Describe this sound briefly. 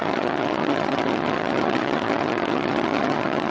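Fireworks display.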